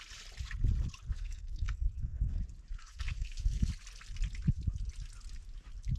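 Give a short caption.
Liquid trickling and splashing as it is poured from a plastic jerrycan, over irregular low rumbling bumps.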